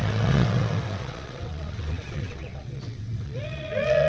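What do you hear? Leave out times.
Off-road vehicle engine running steadily.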